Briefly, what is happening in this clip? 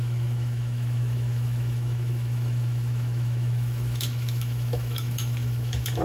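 Ground beef and chopped onion frying in a skillet: a faint sizzle with scattered sharp pops and crackles, a handful over the stretch, over a steady low hum.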